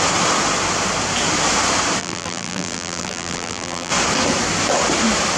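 Rain falling, a steady hiss, with a few short knocks near the end.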